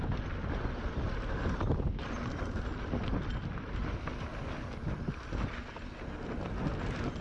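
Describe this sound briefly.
Wind buffeting the camera microphone over the rattle of a mountain bike and its tyres rolling fast over a rough dirt and rock trail, with frequent sharp knocks as it hits bumps.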